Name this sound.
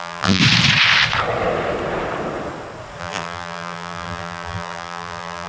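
rifle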